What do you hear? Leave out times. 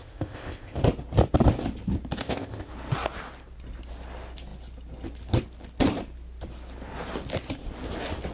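Packing tape being cut and ripped off a cardboard shipping box, with the cardboard scraping and rustling: an irregular run of short tearing and crinkling noises, with a few longer rips.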